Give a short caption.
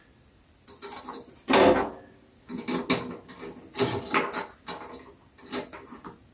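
Welding-wire spool being handled and fitted on a MIG welder's spool holder.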